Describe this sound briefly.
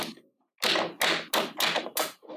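Magnetic balls clicking and snapping together as they are placed.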